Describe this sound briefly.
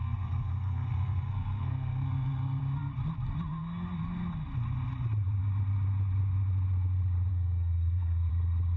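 Honda CBR600F4i sport bike's inline-four engine running under the rider at road speed over steady wind noise.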